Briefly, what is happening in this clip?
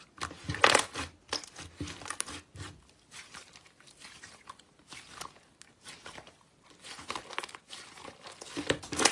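Thick slime being pressed and squeezed by hand, giving dense, irregular clicks and pops as it is worked.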